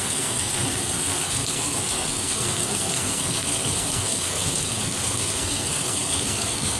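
Thin streams of water pouring down into a deep open stone-lined well and splashing onto the water below, a steady gushing hiss. It is runoff from heavy rain, filling and recharging the well.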